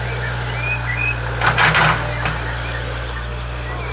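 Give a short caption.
Scattered short animal calls over a steady low hum.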